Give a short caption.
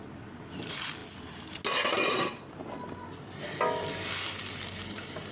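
Thin coconut milk with pieces of young breadfruit boiling in a metal pot, a steady bubbling.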